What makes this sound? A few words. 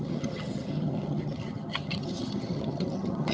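wrench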